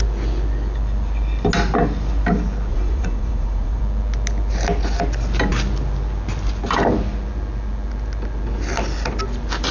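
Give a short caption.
Scattered light clicks and taps as a metal sliding bevel is set down and shifted on clamped wooden boards and a pencil marks along it.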